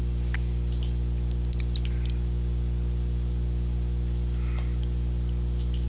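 A few computer mouse clicks, one around a second in, a quick cluster about two seconds in and a pair near the end, over a steady low electrical hum.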